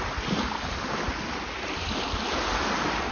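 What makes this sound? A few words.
sea waves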